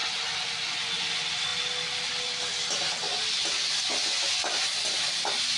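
Vegetables sizzling in a hot steel kadhai with soy sauce just added, a spatula stirring and scraping against the pan. The sizzle grows louder about halfway through, and the spatula strokes come faster from then on.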